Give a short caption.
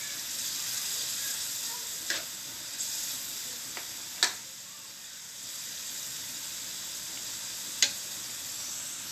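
Meat in sauce sizzling in an aluminium wok while a metal spatula stirs it, with a few sharp clacks of the spatula against the pan.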